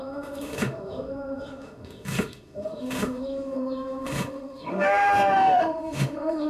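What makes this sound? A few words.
knife chopping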